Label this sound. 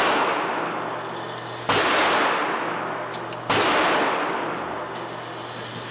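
gunshot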